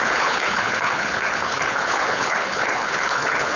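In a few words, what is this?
applause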